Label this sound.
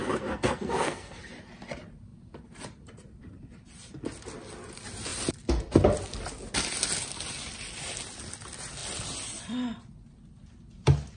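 computer keyboard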